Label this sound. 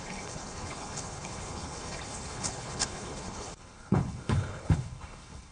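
scrape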